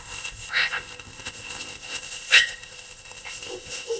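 A small dog giving a few short, sharp yips, the loudest about two and a half seconds in.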